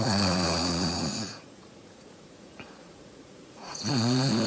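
A woman imitating snoring: two long, low, breathy snores, the first lasting about a second and a half, the second starting near the end.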